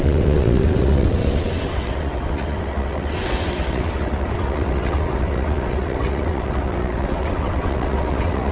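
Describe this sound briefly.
English Electric Class 37 diesel locomotives running: a deep, steady engine throb from their V12 diesels as the railhead treatment train passes and moves along the platform.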